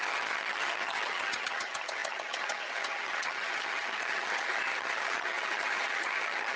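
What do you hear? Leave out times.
Large audience applauding: it breaks out all at once and keeps up steadily as thick clapping.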